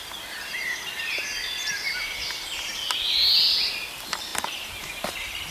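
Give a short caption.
Wild birds singing.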